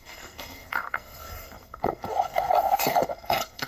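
Metal Poké Ball tin being opened and its contents handled: a few light clicks about a second in, then a run of metallic clinks and clatter for about a second and a half.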